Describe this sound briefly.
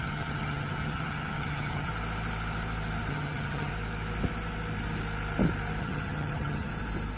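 Diesel tractor engine running steadily while it pulls a mounted plough through long-unworked soil.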